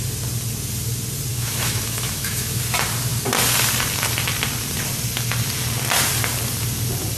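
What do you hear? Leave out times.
Halved lobster sizzling on a hot steel teppanyaki griddle.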